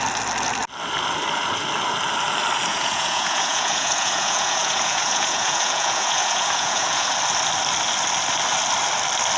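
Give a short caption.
Steady hiss of a canister gas camping stove burning under a frying pan, with sausages frying.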